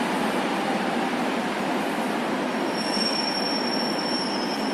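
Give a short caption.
Passenger train hauled by a NEWAG Griffin E4DCUd electric locomotive rolling slowly through the station.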